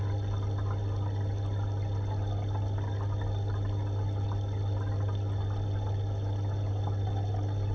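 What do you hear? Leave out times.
Aquarium pump or filter running with a steady low hum, over a constant trickle of moving water.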